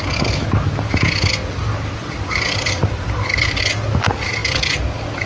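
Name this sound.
knife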